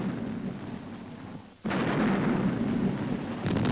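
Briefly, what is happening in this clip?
Military rockets launching. Each launch starts suddenly and goes on as a loud rushing noise of rocket exhaust.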